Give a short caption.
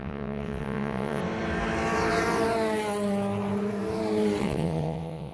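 Race car engine at full speed approaching and passing close by: the note climbs and grows louder as it nears.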